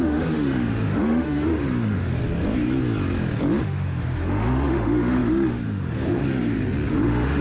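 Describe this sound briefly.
Close onboard sound of a KTM four-stroke single-cylinder motocross bike ridden hard, its engine revving up and down again and again as the throttle is opened and chopped and gears are shifted, with a few brief sudden drops in the engine note.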